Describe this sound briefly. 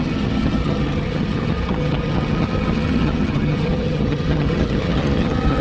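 Aprilia Tuono V4 1100's V4 engine, Gabro Stage 3 tuned, running hard on a ride.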